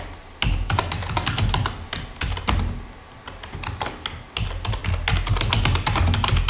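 Typing on a computer keyboard: a quick, irregular run of key clicks, thinning out briefly about halfway through before picking up again.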